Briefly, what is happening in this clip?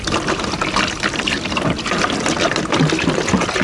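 Distilled white vinegar poured from a plastic gallon jug into a plastic tub holding cast-iron waffle iron parts, splashing and trickling.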